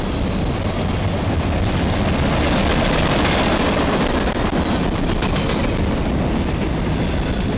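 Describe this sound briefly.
Freight train locomotive horn sounding a steady chord as the train approaches, growing louder.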